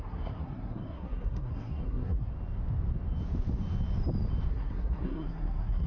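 A vehicle's reversing alarm beeping steadily, short high beeps about every two-thirds of a second, over a loud low rumble.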